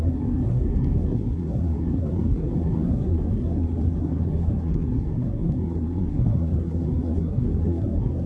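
Cabin noise inside a Boeing 737-800 in flight, heard from a window seat over the wing: a steady low rumble of its CFM56 jet engines and the airflow.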